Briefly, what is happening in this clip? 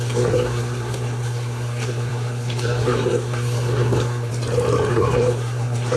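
Bathroom sink tap running while a person splashes water onto their face to rinse off cleanser, over a steady low hum.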